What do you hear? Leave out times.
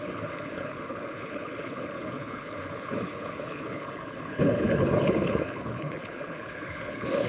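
Scuba diver breathing through a regulator underwater.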